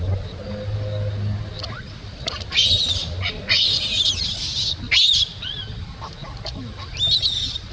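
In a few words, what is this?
monkey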